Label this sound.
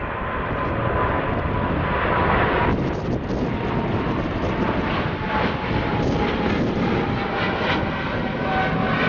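jet airliner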